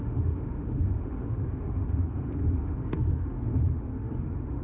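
Steady low rumble of a car's road and engine noise heard from inside the cabin while driving, with one sharp click about three seconds in.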